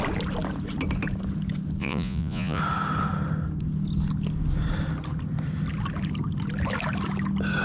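Water splashing and trickling beside a kayak while a landed redfish is handled over the side for release, with a few sharp knocks, the loudest about two seconds in.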